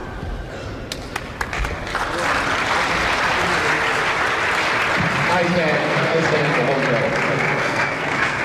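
Spectators applauding, beginning about two seconds in and running on evenly, after a few sharp knocks.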